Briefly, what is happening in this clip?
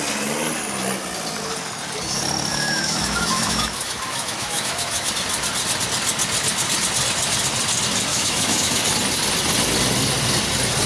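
A string of cars driving past slowly one after another, engines running.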